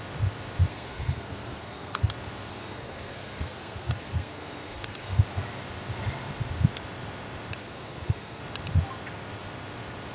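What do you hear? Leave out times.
Computer mouse clicking as folders and files are picked: about a dozen sharp, faint clicks at irregular moments, several in quick double-click pairs.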